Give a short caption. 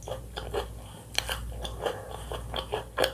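Close-miked eating: repeated crisp bites and crunchy chewing of chocolate-coated treats, a chocolate bar and a wafer ice-cream cone.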